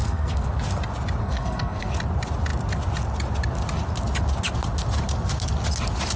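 Horse's hoofbeats on soft arena dirt, a steady run of light regular thuds that grow louder near the end as the horse comes closer, over a steady low rumble.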